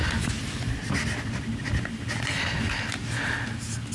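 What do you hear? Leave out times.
Marker pen writing on a whiteboard: a series of short scratchy strokes as words are written.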